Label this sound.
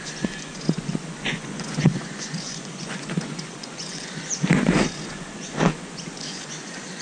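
knocks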